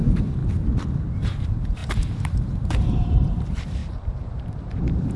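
Footsteps on a paved path, with heavy wind noise on the microphone throughout.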